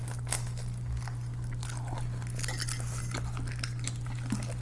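Close-up eating sounds: crisp seaweed sheets crunching and crinkling as they are bitten, torn and handled, with chewing. A cluster of louder crunches comes about halfway through, over a steady low hum.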